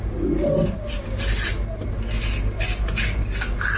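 A vegetable corer scraping out the inside of a courgette, a run of short rasping strokes from about a second in.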